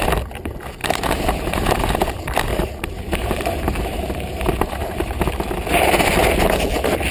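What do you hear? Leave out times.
A dirt jump bicycle ridden over a jump track: rushing wind and tyre noise with a low rumble, growing louder and softer in waves, with short knocks and rattles from the bike over the bumps.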